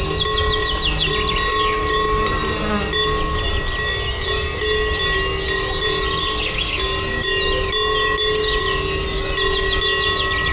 Tolmin, Slovenia - Cows with bells
Cows on pasture. Lom Uši pro, mixPreII
Slovenija, 25 June, 08:10